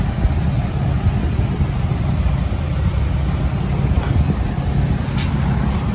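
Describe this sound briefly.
Steady low mechanical hum of a running machine or motor, with a few faint ticks.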